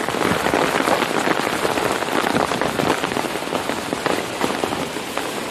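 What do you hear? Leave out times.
Heavy hurricane rain falling on pavement and wet ground: a dense, steady hiss of countless drop impacts.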